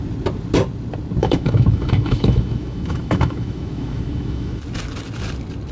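A run of light clicks and taps of a spoon against a dish while gochugaru (Korean chili powder) is added to a pot of stew, followed by a brief rustle about four and a half seconds in.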